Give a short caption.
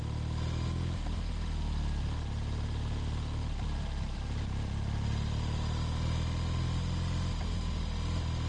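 BMW R nineT's air/oil-cooled boxer twin running at low speed, its pitch rising and falling.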